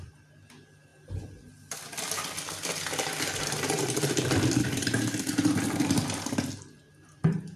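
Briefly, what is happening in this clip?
Blended pineapple pulp and juice poured from a plastic bucket into a metal pot.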